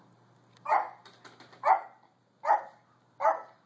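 A Yorkshire terrier barking four times, short sharp barks about a second apart.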